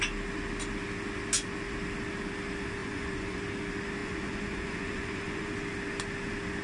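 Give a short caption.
Pot of fish soup boiling on the stove over a steady motor-like hum.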